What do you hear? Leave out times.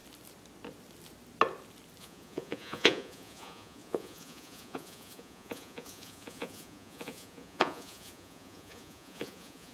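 Spatula stirring and pressing mashed potatoes in a glass bowl, knocking and tapping against the glass in irregular sharp strokes.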